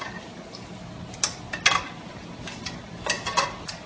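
Spatula scraping and knocking against a heavy pan as cooked ground beef with peas is scraped out, with a few separate sharp clinks.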